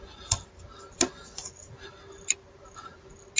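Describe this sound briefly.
Four sharp clicks and knocks close to the rifle scope's microphone.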